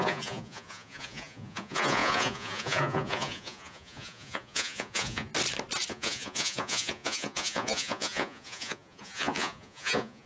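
A tarot deck being shuffled by hand. There are papery swishes of cards sliding at the start and again about two seconds in, then a fast run of crisp card flicks and taps for several seconds.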